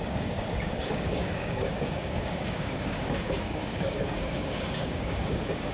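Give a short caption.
Container freight train's loaded flat wagons running past at close range, a steady rumble with the wheels clicking over rail joints.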